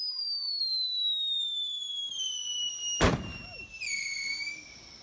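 Aerial firework shells fired from mortar tubes. A loud whistle falls slowly in pitch for about three seconds and ends in a sharp bang. A second whistle starts about a second later and ends in another bang near the end.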